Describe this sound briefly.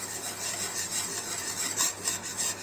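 A wire whisk scraping and swishing fast and continuously around a steel saucepan, mixing dry milk powder into hot chocolate sauce.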